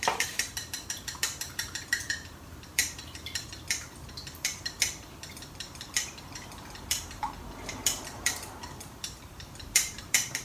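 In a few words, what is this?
chopsticks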